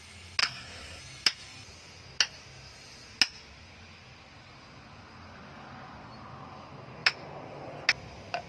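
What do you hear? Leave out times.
Blacksmith's hand hammer striking a kitchen-knife blade on a steel anvil.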